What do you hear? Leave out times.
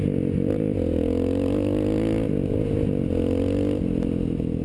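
Honda CRF230's single-cylinder four-stroke engine running under load. Its pitch rises and falls over and over as the rider opens and closes the throttle along a dirt trail. Rattling and scraping from the bike on the rough ground runs underneath.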